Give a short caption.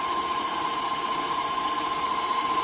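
Small CNC lathe turning a bar in a four-jaw chuck on a turning-cycle pass: the spindle runs with a steady high whine while the tool cuts along the work.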